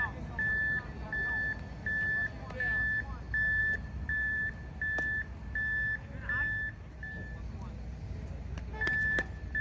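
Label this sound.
backup alarm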